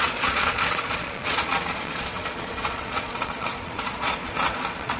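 Aluminum foil crinkling as it is laid over and pressed down around the mouth of a glass jar: an irregular run of crackles that starts about a third of half a second in and thins out toward the end.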